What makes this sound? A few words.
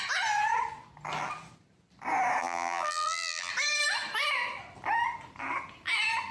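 dog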